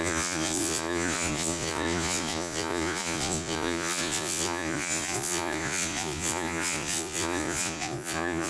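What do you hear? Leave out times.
Multi-station cold forging bolt former running, heading M5 hexagon socket cap screws from 1008 steel wire: a fast, even clatter of the punches striking the dies over a steady machine hum.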